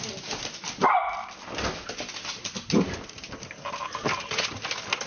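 Pet dog barking, two sharp barks about a second and two and a half seconds in. The dog is barking to be let outside.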